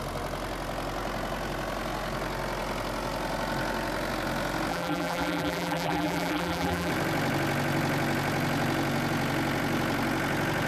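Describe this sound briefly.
Mahindra 5045 tractor's diesel engine running steadily near idle.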